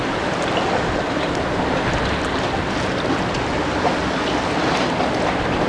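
Steady outdoor rumble of wind buffeting the microphone beside open water, with the distant noise of a jet airliner on final approach beneath it.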